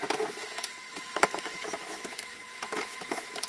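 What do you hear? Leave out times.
Hot-swap drive trays being pushed into the front bays of a Dell PowerEdge R710 server and latched: irregular plastic-and-metal clicks and knocks over a faint steady hum.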